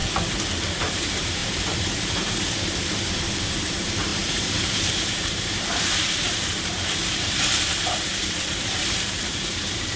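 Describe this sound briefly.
Sliced onions and blocks of frozen garlic-ginger paste sizzling steadily in a little oil in a nonstick frying pan, stirred with a spoon that scrapes and clicks against the pan now and then.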